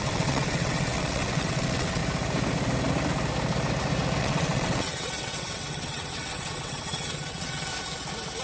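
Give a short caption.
Homemade bandsaw sawmill running with a steady low engine drone.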